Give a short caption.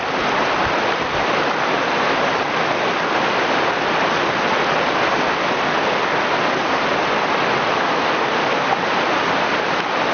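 Steady rushing of river water flowing through the cave entrance, an even hiss without a rhythm.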